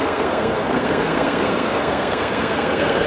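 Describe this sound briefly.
Radio-controlled model trucks running, heard as a steady, even rumble mixed with the din of a busy hall.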